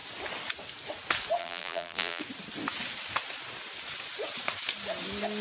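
Dense crackling with many sharp snaps, like leaves and stems being broken and handled in thick forest vegetation. A low, level hum-like call starts about four and a half seconds in and steps up once in pitch.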